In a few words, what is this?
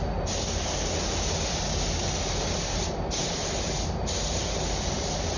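spray gun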